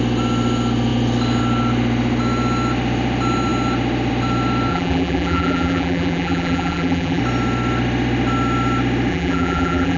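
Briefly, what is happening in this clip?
Engine of a JLG telescopic boom lift running steadily under hydraulic load while its motion alarm beeps over and over as the boom telescopes.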